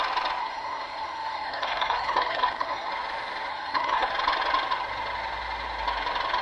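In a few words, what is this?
model locomotive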